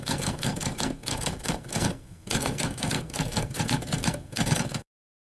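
Typewriter keys typing in a quick run of clacks, about four or five strikes a second, with a brief pause near the middle; the typing cuts off suddenly about four and a half seconds in.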